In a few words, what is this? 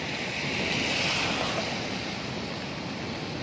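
rushing water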